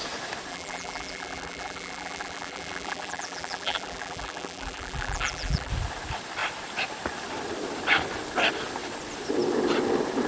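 A dog giving short, sharp yips and barks, spaced out at first and coming more often in the second half, as dogs play and chase.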